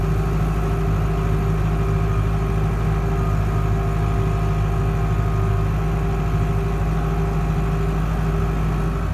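Farm tractor engine running steadily, heard from the operator's seat just behind its vertical exhaust stack. Just before the end it gives way to a different, lower engine hum.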